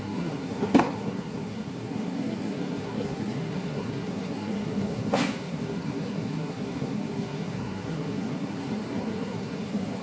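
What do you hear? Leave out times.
Steady kitchen machine drone with a constant hum, broken by scattered clinks and clanks of metal pots, utensils and lids.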